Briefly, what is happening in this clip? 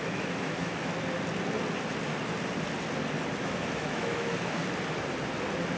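Steady hiss of rain falling on open water, with a faint low hum of a boat's outboard motor idling underneath.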